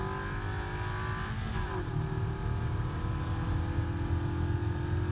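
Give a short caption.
Honda Civic EK hatchback's engine accelerating.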